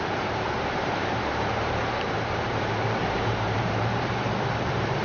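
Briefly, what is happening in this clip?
JR Central KiHa 75 diesel railcar idling, a steady low engine hum.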